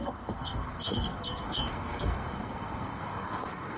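Two-inch square steel tube of a hitch-mount umbrella arm being slid into a car's trailer-hitch receiver: metal scraping with a series of clanks and clinks, the loudest a little after a second in.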